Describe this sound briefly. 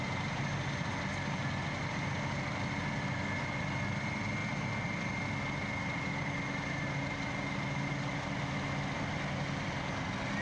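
Caterpillar D10R crawler dozer and Caterpillar 631E wheel tractor-scraper diesel engines running hard together as the dozer push-loads the scraper. A steady heavy engine drone with a thin high whine over it.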